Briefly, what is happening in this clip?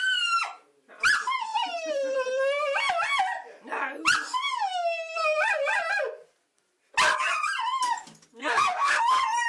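A dog howling and yelping over and over in long, wavering cries with short sharp barks between them, worked up by a cat outside.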